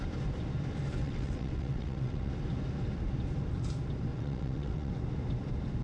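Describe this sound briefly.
Steady road and wind noise inside a moving car, with a heavy low rumble and a few faint ticks.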